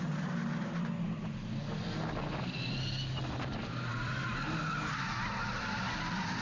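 Volvo wagon engine held at high revs through a tandem drift, with tires squealing as the cars slide sideways. A sharp squeal comes about two and a half seconds in, and a longer wavering squeal follows near the end.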